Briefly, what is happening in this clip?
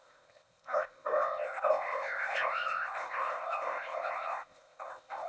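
A pack of dogs barking and yelping together as they run.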